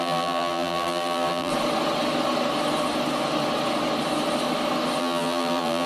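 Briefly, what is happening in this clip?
GEMA LZ 160 center lathe with its spindle and chuck turning.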